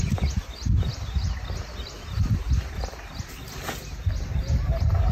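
A bird calling with a short high note repeated evenly, about three times a second, over irregular low rumbling thumps.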